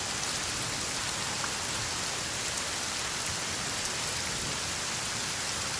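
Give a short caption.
Steady rain.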